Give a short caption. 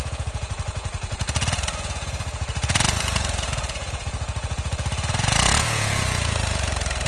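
A 2018 Yamaha SR400's air-cooled single-cylinder engine is kick-started: one kick.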